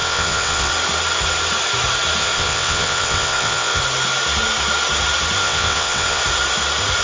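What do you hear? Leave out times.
Small craft heat gun (embossing gun) running steadily: its fan blows with a rush of air and a steady high whine.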